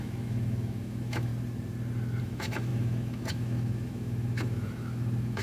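Refrigerator running with a steady low hum, with a few faint, irregular clicks over it.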